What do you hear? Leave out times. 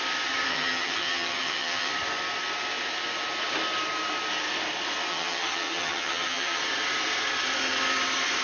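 iRobot Roomba 520 robot vacuum running on a parquet floor: the steady whirring hiss of its vacuum motor and brushes with a faint high whine, broken by a few sharp knocks.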